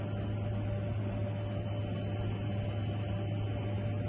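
Helicopter cabin noise in flight: a loud, steady drone of engine and rotor with a low hum and a constant whine.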